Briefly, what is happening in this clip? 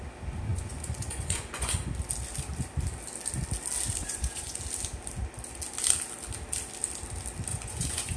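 Plastic snack wrappers crinkling as small wrapped sweets are unwrapped by hand, with irregular sharp crackles.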